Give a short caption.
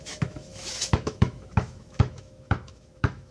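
Basketball being dribbled on a concrete walkway.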